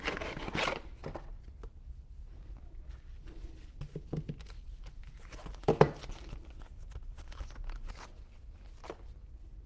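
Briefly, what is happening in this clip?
Clear plastic packaging crinkling and tearing as a fuel pump gasket is taken out of it.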